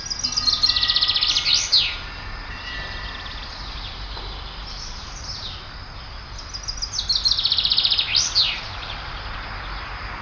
A39 highway, Aire du Jura under the trees.
France